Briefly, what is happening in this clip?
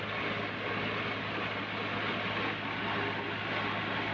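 Tractor engine running steadily as the tractor drives along a road, with wind and road noise.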